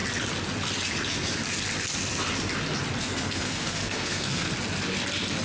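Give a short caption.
Steady rain: an even hiss with scattered light ticks of drops.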